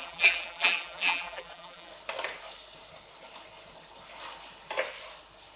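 Wooden spoon stirring and scraping beef and onions in a nonstick frying pan, with three sharp scrapes in quick succession about half a second in and a few softer ones later, over faint sizzling.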